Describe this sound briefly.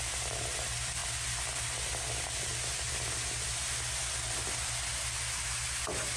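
Baking soda and white vinegar fizzing in a bathtub drain: a steady hiss of the foaming reaction.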